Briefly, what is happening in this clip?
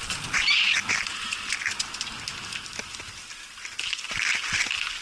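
Bicycle tyres rolling over a loose gravel path.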